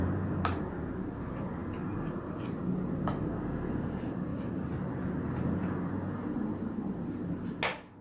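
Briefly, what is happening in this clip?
Silicone pastry brush dabbing milk onto shaped dough rolls on a metal baking tray, with a few light clicks and taps as it touches the tray.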